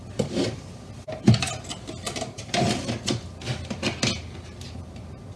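A plastic yogurt tub being opened and a metal spoon scraping and clinking in it as yogurt is scooped out: a run of light clicks and scrapes, the strongest about one and a half seconds in.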